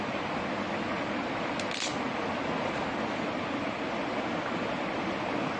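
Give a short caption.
Shallow stream rushing steadily over rocks.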